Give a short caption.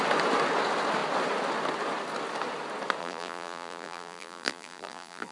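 Rain falling and dripping, with many separate drops ticking sharply on hard surfaces.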